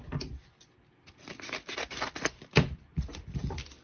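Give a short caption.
Yellow bubble-padded paper mailer being handled and torn open: irregular crinkling, rustling and sharp clicks.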